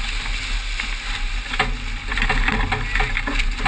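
Racing sailboat sailing fast in strong wind: a steady low wind rumble on the microphone and water rushing along the hull, with a few sharp knocks about two and three seconds in.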